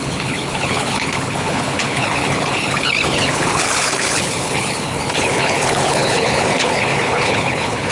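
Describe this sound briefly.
Water washing along the hull of a small boat under way, with scattered short calls and clicks over it.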